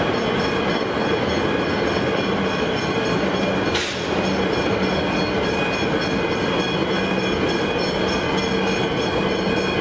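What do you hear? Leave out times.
Westinghouse hybrid mechanical level-crossing bells ringing continuously with rapid, even strikes.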